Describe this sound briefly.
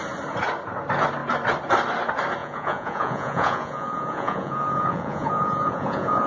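Doosan crawler excavator working in a rushing, muddy river: steady noise of its engine and the water.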